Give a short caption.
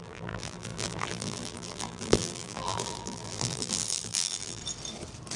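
Broken bottle glass clinking and crunching under bare feet as a person walks across a pile of shards.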